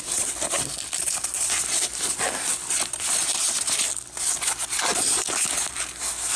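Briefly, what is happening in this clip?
Hands handling a fabric tactical backpack: a run of irregular rustles, scrapes and crinkles as its pockets and compartments are worked.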